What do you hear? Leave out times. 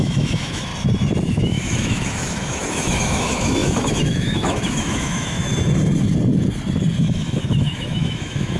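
Electric RC monster trucks racing on dirt: a high motor whine that rises and falls with the throttle over tyre and chassis rattle.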